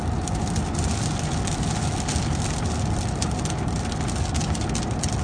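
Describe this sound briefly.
Truck cabin at highway speed.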